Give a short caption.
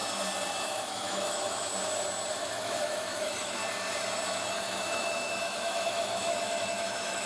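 Floor-standing bandsaw running and cutting a long curve through a wooden sheet, a steady sawing noise throughout.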